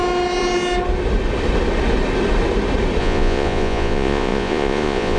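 A train horn sounds one steady note and cuts off about half a second in, followed by the loud running noise of a train on the rails.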